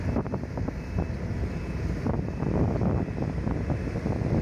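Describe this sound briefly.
Mitsubishi motor grader's diesel engine running steadily as the machine grades the ground, with wind buffeting the microphone.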